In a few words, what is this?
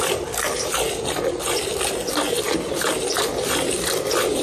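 hand milking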